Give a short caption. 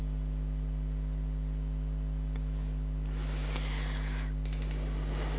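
Steady electrical mains hum.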